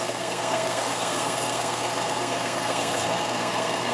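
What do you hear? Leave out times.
Bench belt-and-disc sander running with a steady motor hum, its belt sanding the edge of a wooden board.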